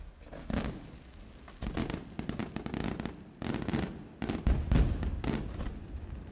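Fireworks display: a rapid series of loud, sharp reports from aerial shells bursting, the loudest about four and a half seconds in, dying away near the end.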